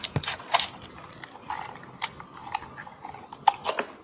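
Someone chewing and biting into crunchy food, likely a pepper: a dozen or so irregular crisp crunches and mouth clicks.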